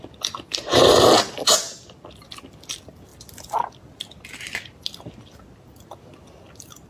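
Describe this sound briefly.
Close-miked crackling and snapping of prawn shells being pulled apart and peeled by hand, with chewing, in irregular bursts separated by quiet gaps.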